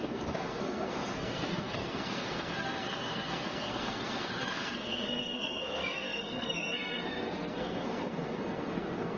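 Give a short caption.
R32 New York City subway train pulling into an underground station, its wheels rumbling steadily on the rails.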